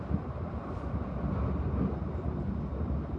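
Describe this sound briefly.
Glasgow Subway train running, a steady rumble heard from inside the carriage.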